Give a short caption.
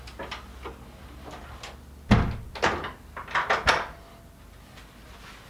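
A door and things being handled in a small room.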